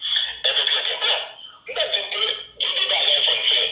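Several men's voices shouting in loud, harsh bursts, with short breaks in between.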